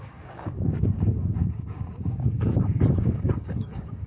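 A German Shorthaired Pointer growling in play as it tugs on a rope toy, in several rough, low bursts.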